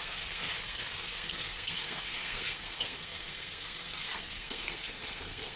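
Chana dal pakode pieces sizzling in oil in an iron kadhai, with a little water just added, as a steel spatula stirs them. The spatula clicks and scrapes against the pan at irregular moments over the steady sizzle.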